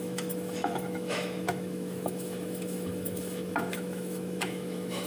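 Wooden rolling pin rolling out poori dough on a wooden board: scattered light knocks and taps of wood on wood, the sharpest about three and a half seconds in, over a faint steady hum.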